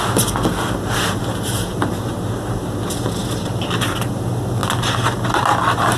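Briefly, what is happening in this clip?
Heavy paper art prints being turned and handled, rustling and sliding against each other in a few spells, with scattered light taps and clicks between them.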